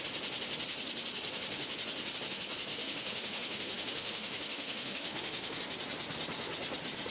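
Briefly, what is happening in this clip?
Mount Washington Cog Railway train running on its rack track, heard from the passenger coach.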